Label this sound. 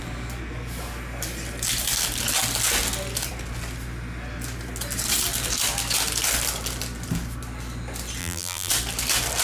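card pack wrapper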